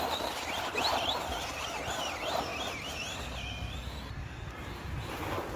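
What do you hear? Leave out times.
Arrma Typhon RC buggy's brushless electric motor whining up and down in pitch with the throttle as the buggy speeds away over a dirt path, with tyre and gravel noise.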